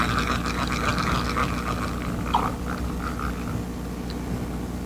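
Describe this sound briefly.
Fishing reel being cranked to reel in a hooked fish.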